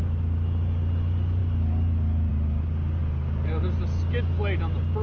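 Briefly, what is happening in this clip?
Honda Talon side-by-side's parallel-twin engine running at low, steady revs while driving a dirt trail, its pitch dipping and picking up again a few times with the throttle.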